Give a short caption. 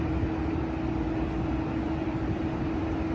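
Flatbed tow truck's engine running steadily.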